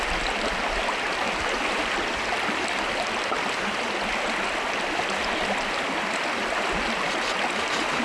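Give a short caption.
Steady rush of flowing stream water.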